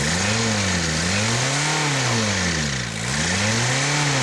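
1977 Volkswagen Rabbit's diesel engine being revved up and dropping back, its pitch rising and falling three times.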